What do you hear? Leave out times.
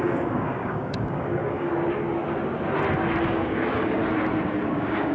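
Jet aircraft flying low overhead, a large twin-engine jet transport with two T-4 trainer jets, as a loud steady engine roar.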